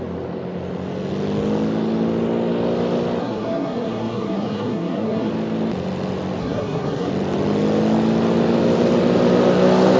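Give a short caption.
MQ-1 Predator drone's Rotax four-cylinder piston engine and pusher propeller running while it taxis.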